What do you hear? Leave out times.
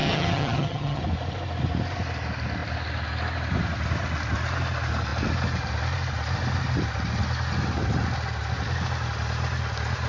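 Honda CB1000 Super Four's liquid-cooled inline-four engine idling steadily.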